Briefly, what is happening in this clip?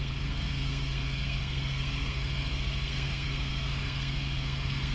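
Robinson R44 helicopter in cruise flight, heard from inside the cabin: the steady drone of its piston engine and main rotor.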